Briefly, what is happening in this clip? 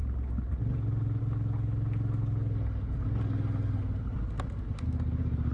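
Yamaha Tenere 700's parallel-twin engine through an Akrapovic exhaust, running at steady revs.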